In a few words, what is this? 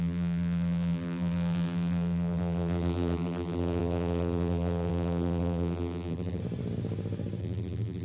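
vehicle engine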